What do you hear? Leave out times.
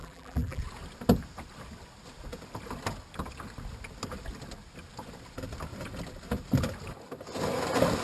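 Scattered knocks and thumps of gear being handled in a boat.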